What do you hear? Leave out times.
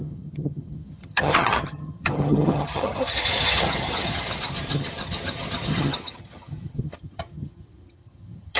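1986 Chevrolet 5.7-litre (350 small-block) V8, taken out of its truck, being cranked over in several tries.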